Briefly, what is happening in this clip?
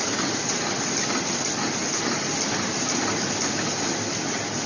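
Horizontal flow-wrap (pillow-bag) packing machine and its conveyors running: a steady, even mechanical noise with no break.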